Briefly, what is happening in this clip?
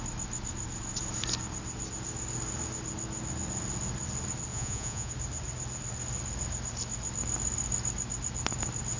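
A cricket trilling continuously, a fast, even high-pitched pulse that never pauses, with a couple of faint clicks over it.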